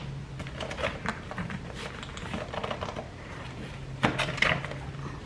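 Irregular small clicks, taps and rustles of a hardcover journal and a pen pouch being handled as the pouch's elastic strap is fitted over the cover, with a louder cluster of knocks about four seconds in.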